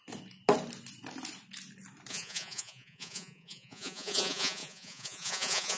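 A plastic toy packet and paper food wrapping crinkling as they are handled, in an irregular run of crackles that grows denser in the second half.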